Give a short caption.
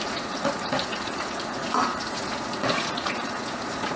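Battered chicken breast pieces deep-frying in a wok of oil, a steady sizzle.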